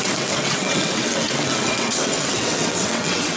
dessau - dessaucenter interior
shoping center, dessau, einkaufcenter, dessaucenter, innen, parkhaus, parking
29 October 2010, ~18:00